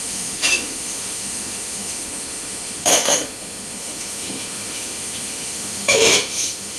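Metal cookware and utensils clanking: a light tap about half a second in, then two sharp ringing clanks about three seconds apart, over a steady faint hiss.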